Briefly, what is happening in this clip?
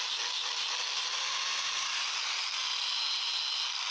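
Steady, unbroken rasping noise of abrasive tool work on metal, dense and continuous with a fine rapid rattle in it.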